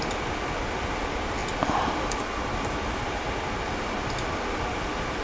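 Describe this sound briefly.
A few faint computer mouse clicks over a steady background hiss.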